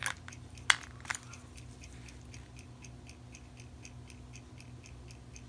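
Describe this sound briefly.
Even, rapid ticking of a clock over a low steady hum, with a few brief clicks of steel tweezers touching the watch movement as the pallet fork is worked into its pivot hole.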